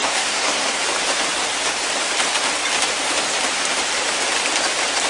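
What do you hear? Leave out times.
Steady rain falling on a conifer's branches and the grass below: an even hiss dotted with many fine drop ticks.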